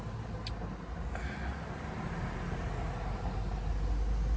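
A road vehicle going by, its engine and tyre noise a low rumble that grows gradually louder.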